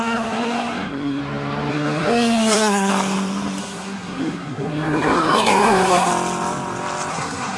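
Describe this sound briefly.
Two race cars at full throttle, one of them a Ford Escort with a Cosworth-headed Pinto four-cylinder on twin Dellorto carburettors. The engines rise in pitch through the gears.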